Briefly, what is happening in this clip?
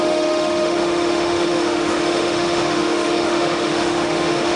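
Scattered knocks from handling the boards.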